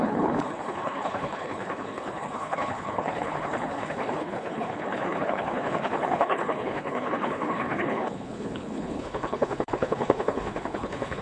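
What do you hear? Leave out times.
Distant Mi-10 flying-crane helicopter in flight with an underslung load: its twin turboshaft engines and large five-blade main rotor make a steady running noise.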